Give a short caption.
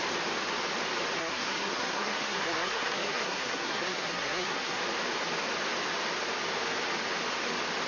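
Steady rushing noise with no clear pitch.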